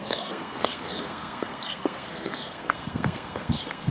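Footfalls of a group of footballers jogging together on grass, an irregular patter of steps with a few heavier thuds near the end. Birds chirp repeatedly in short falling notes.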